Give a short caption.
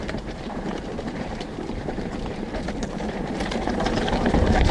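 Enduro mountain bike rolling down loose, rocky dirt singletrack.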